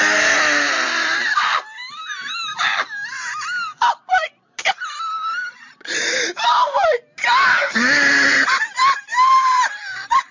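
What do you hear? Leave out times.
A voice screaming and shrieking in high-pitched, wavering bursts with short breaks, starting with a laugh.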